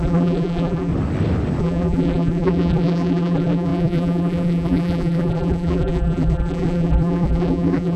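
Steady wind rumble on the microphone, with the single Pratt & Whitney PT6A turboprop of a Pilatus PC-12 running beneath it as the plane taxis away.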